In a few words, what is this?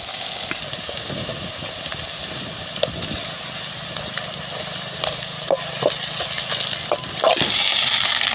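frying oil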